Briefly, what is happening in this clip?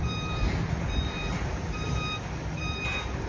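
Reversing alarm beeping steadily at a regular pace while a heavy truck's diesel engine runs underneath, moving the trailer-mounted water well drilling rig.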